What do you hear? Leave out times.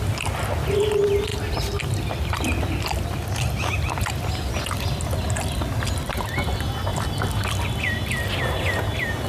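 Eating by hand from steel plates: chewing and lip smacking, with scattered sharp clicks of fingers and food against the metal plate.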